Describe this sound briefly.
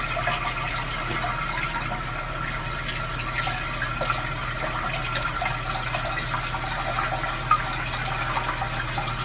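Water running steadily from a bathroom sink tap into the basin, with a low steady hum beneath it.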